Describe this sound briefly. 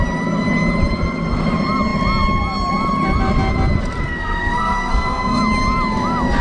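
Fire engine sirens sounding together.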